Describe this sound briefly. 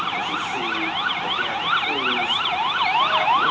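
Emergency vehicle siren on a fast yelp.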